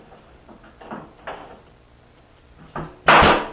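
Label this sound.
nail gun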